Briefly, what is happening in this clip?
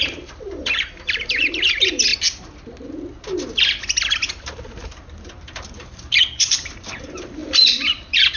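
A flock of budgerigars chattering.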